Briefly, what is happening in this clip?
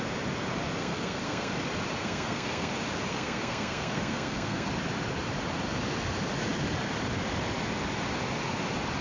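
Bay of Bengal surf breaking and washing up a sandy beach: a steady, continuous rushing of waves.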